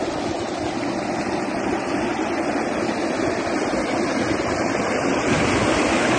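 Steady engine noise and rushing, splashing water as a motorized craft pushes through floodwater over a road. The noise grows gradually louder.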